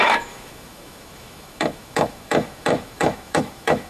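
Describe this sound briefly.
Hand work with scattered knocks, clinks and rustling as things are handled and set down.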